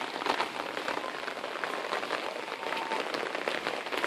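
Steady, dense patter of water dripping and falling onto leaves and paving just after a hailstorm, many small irregular drops.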